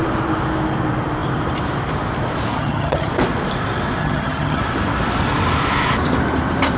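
Steady hum of city road traffic. Two sharp knocks come close together about three seconds in.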